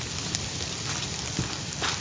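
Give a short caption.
Sleety snow pattering steadily, a constant hiss full of fine ticks, with two louder swells of hiss.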